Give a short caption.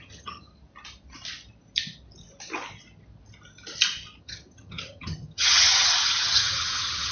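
Rice and prawn curry being squished and mixed by hand on a plate: a run of short wet clicks and squelches.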